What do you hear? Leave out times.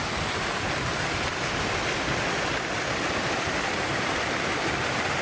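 Running and falling water.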